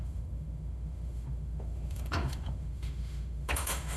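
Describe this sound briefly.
Scattered metal clinks and knocks as a metal stirrup is handled at a cast-iron bench vise and set against a steel straightedge.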